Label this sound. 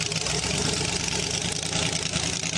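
truck engine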